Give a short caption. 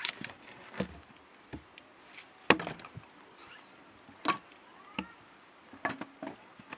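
Firewood being split into kindling with a hand-held blade.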